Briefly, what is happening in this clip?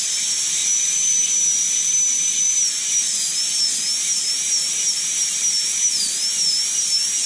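Pneumatic air scribe working the rock off an ammonite.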